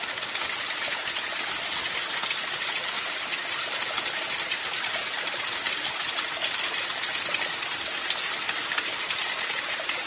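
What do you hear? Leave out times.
Steady rushing of flowing water, an even hiss with no breaks or changes.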